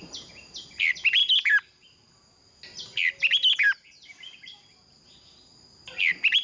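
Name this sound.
bulbul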